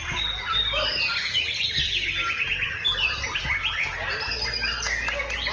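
White-rumped shamas singing over one another, a dense chorus of rapid whistled phrases and chatter with no pause, above a steady low hum.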